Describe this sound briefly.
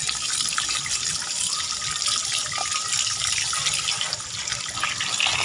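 Water from a garden hose splashing and trickling over a bonsai's exposed roots and rock as soil is washed off them.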